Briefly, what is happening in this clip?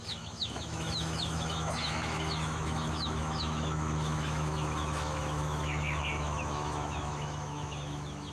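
Young chicks peeping in short high cheeps.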